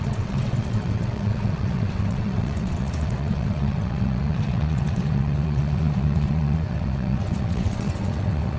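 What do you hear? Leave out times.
Scania L94UB CNG city bus's gas engine and drivetrain heard from inside the passenger cabin while driving: a steady low drone, with a humming engine note that comes and goes several times.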